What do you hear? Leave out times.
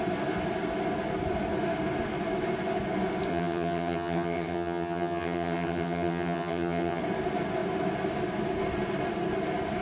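Steady mechanical drone with several held tones, unchanging throughout.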